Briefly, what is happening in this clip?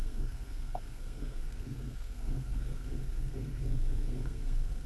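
Underwater ambience.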